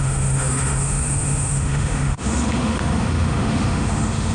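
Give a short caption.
Insects stridulating in a meadow: a high, steady buzz that sounds in two long stretches.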